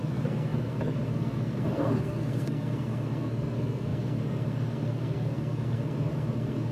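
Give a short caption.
Vehicle engine running steadily at low trail-crawling speed, heard from inside the cab as a steady low drone.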